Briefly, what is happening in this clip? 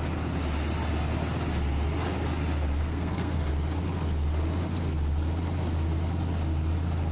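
Hino tandem-axle dump truck's diesel engine running with a steady low drone as the truck creeps along at low speed, heard close up beside the rear wheels.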